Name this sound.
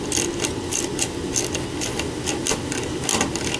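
screws and screwdriver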